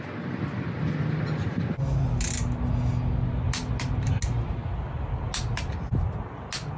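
Scattered sharp metal clicks and clinks of tools and engine parts being handled, irregular and a few per second at most, over a low steady background rumble that starts about one and a half seconds in.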